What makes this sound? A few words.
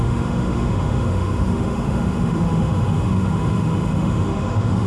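hum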